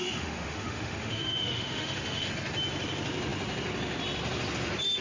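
Busy market-street traffic: a steady low rumble of motor vehicles. A vehicle horn ends just after the start, thin high beeps come a second or two in, and there is a brief sharp sound near the end.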